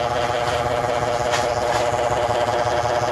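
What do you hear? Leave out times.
Small 28-inch Niga mini ceiling fan running at speed: a steady motor hum made of several even tones over a low rush of air, with a few faint ticks.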